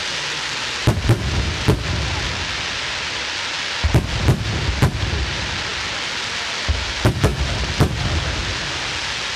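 Daytime aerial fireworks shells bursting overhead in sharp, loud bangs, about nine of them, singly and in quick pairs, over a steady hiss.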